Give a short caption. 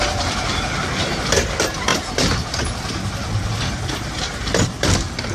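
1970 Severn Lamb miniature steam locomotive No. 3 Dougal approaching and running close past, hauling its passenger carriages.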